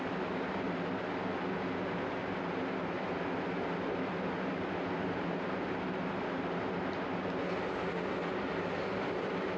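Powder-coating equipment running: a steady rush of air with a low hum underneath, getting slightly louder about seven seconds in.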